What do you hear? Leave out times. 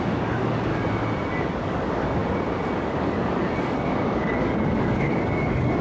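Busy city street ambience: a steady wash of traffic noise.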